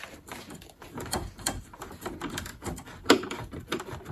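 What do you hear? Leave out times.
Irregular clicking, tapping and knocking of tools and parts being handled, coming in spurts with short pauses.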